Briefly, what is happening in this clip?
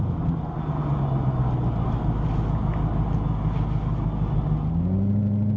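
BMW 545i's 4.4-litre V8 through a Magnaflow exhaust under hard acceleration.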